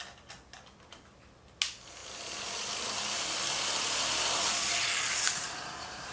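A few plastic clicks of LEGO parts, then a hand-held LEGO motor spinning up a LEGO flywheel with a hissing whir that grows louder for about three and a half seconds. A click near the end as the flywheel train is let go, then a quieter steady whir as it runs along the plastic track.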